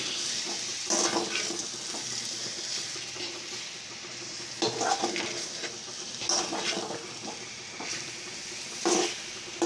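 Small whole potatoes sizzling in oil and spice masala in an aluminium kadai while a spatula stirs them, scraping and knocking against the pan about six times over a steady frying hiss.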